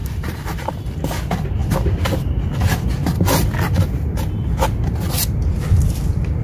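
A hand spreading and smoothing a thin layer of soil in the bottom of a styrofoam box: irregular scratchy rustles and light pats.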